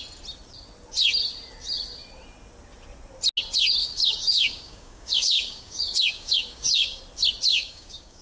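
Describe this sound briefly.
Bird chirping: many quick, high, sharply falling chirps, some ending in a short steady whistle, coming in irregular clusters.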